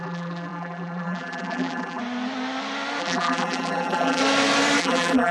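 A motor vehicle's engine rising in pitch and getting louder through several gear changes, then dropping in pitch as it passes by.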